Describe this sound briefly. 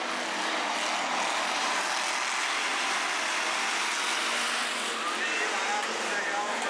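A pack of dirt-track hobby stock race cars lapping at racing speed, several engines running together, their pitch rising and falling as they power through the turns and down the straights.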